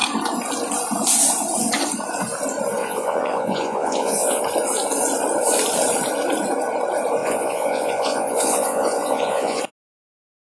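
Thick fish curry bubbling steadily in a large metal pot, with a couple of sharp clicks of the ladle against the pot in the first two seconds. The sound cuts off abruptly near the end.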